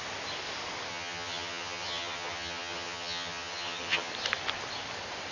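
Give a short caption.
A dog nosing and mouthing a small rubber ball among dry pine needles: a steady rustle.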